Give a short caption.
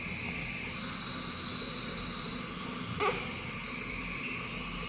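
Newborn baby giving short whimpering cries that rise in pitch.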